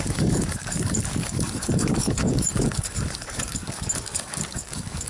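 Rubbing and bumping of an action camera strapped to a walking beagle's harness: uneven low thumps with each stride, with fine ticks over them.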